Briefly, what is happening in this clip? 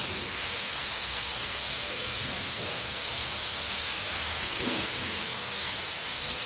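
Gravity-feed paint spray gun on compressed air, hissing as it lays gray primer on a truck body.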